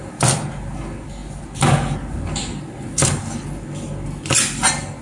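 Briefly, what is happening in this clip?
A cleaver chopping onion on a plastic cutting board, irregular knocks of the blade on the board.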